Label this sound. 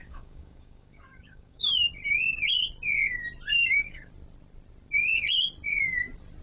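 laughingthrush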